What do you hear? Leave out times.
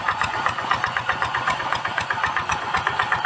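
Single-cylinder diesel engine of a two-wheel hand tractor chugging steadily under load while pulling a harrow through soil.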